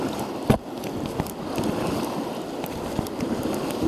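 Rushing whitewater rapids, a steady loud rush of water with scattered sharp taps and one hard knock about a second in.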